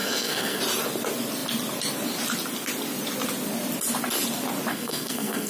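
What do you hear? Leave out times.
A person chewing a mouthful of rice and pigeon curry eaten by hand, with soft wet mouth clicks and lip smacks scattered through the chewing.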